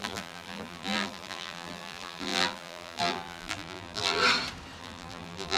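A steel knife blade being sharpened by hand: five separate rasping strokes, unevenly spaced.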